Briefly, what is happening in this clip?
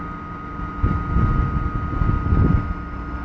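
Large crawler excavator running with a steady mechanical hum and a constant high whine.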